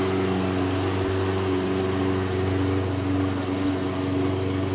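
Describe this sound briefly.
Walk-behind gasoline push mower engine running steadily while mowing grass.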